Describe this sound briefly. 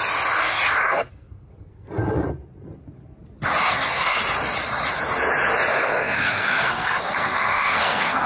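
Compressed air hissing steadily through a gravity-fed Harbor Freight soda blasting gun as it sprays baking soda onto a rusty cast iron base, stripping the surface rust.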